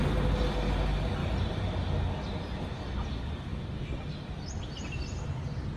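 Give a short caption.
A passing vehicle.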